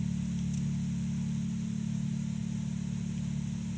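Fodera Monarch Standard P electric bass through an amp, left ringing with no hands on the strings. The low tone holds steady and fades only slightly, showing the bass's long sustain.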